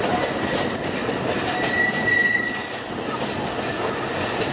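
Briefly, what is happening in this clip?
Alishan Forest Railway narrow-gauge train running: a steady rumble with wheels clicking over the rail joints.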